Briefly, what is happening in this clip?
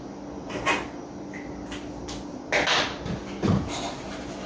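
Scattered handling sounds: a few knocks and rustles as small tools are picked up from and set down on a plywood box and a thick three-strand climbing rope is handled, over a faint steady hum.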